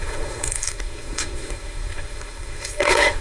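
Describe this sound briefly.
Small metallic clicks of a pick and tension tool working in an American Lock 1100 padlock.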